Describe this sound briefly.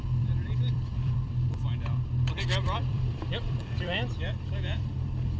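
Sport-fishing boat's engine running with a steady low drone under way through choppy water.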